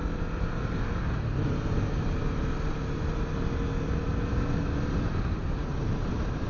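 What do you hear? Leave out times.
Kawasaki Vulcan S's 649 cc parallel-twin engine under way at road speed.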